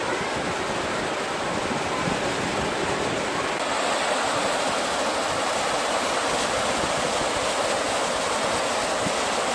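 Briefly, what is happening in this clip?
Surf on a sandy beach.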